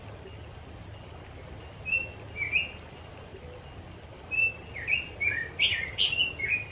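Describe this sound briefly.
Red-billed leiothrix (Pekin robin) singing.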